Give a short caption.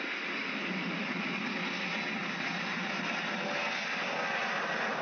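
Jet engines of a four-engine Douglas DC-8 Super 70 (CFM56 turbofans) running at high power as the airliner starts its takeoff roll, a steady jet noise that grows slightly louder.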